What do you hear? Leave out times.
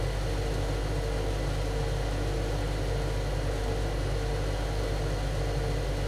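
Ship's engine room machinery running with a loud, steady drone: a deep low rumble with a few constant hums above it, unchanging throughout.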